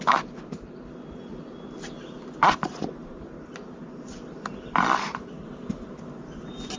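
A plastic knife scraping and knocking in a lidded tin as something is scooped out: three short, sharp sounds a couple of seconds apart, the middle one loudest and the last a slightly longer scrape.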